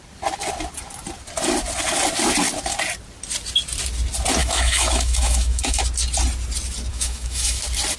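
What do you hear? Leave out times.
Handling noise from a black hard-shell box bag and its fabric strap.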